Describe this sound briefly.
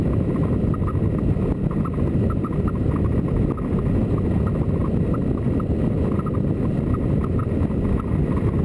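Motorcycle under way at a steady speed: a loud, unbroken rush of wind and road noise, with the engine running underneath.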